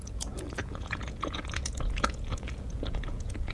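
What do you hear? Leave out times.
A person eating: biting and chewing crunchy food, with many irregular sharp crunches.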